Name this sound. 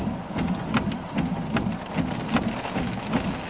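rain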